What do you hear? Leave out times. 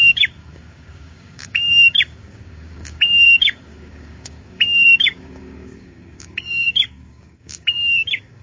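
Caged tailorbird with a rufous head calling over and over.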